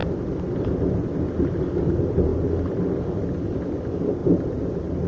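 Heavy thunderstorm rain, a steady dense rush with a few sharp ticks of drops striking the window glass.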